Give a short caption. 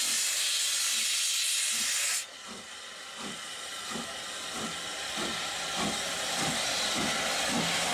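LSWR M7 tank locomotive No. 30053 pulling away with its train.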